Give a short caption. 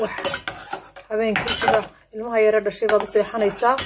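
Slotted metal spoon stirring and scraping around a stainless-steel saucepan of hot turmeric milk, clinking against the pot. Between the clinks come several drawn-out squeaks.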